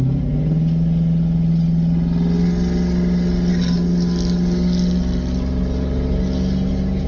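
Ram pickup's supercharged Hemi V8 under way, heard from inside the cab: a steady engine drone whose pitch steps up about half a second in and then holds.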